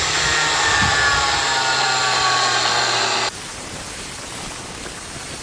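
Handheld angle grinder with a diamond profiling wheel grinding a round-over (bullnose) into the edge of a travertine paver: a loud, steady grinding with a faint whine. About three and a half seconds in it drops noticeably quieter to a steady hiss.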